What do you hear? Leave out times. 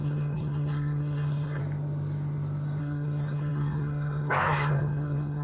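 Soaked urad dal fritters (dahi vada) squeezed out by hand over a steel bowl of water: faint drips and small clicks.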